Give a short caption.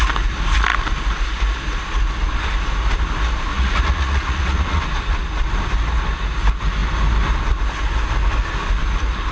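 Wind buffeting the microphone of a camera on a windsurfing rig while the board sails at speed, with the rush of water along the hull.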